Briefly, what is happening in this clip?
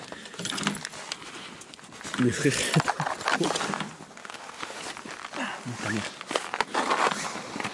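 Handles of a car frozen shut being tugged and clicking repeatedly as the doors refuse to open, with grunts of effort and footsteps.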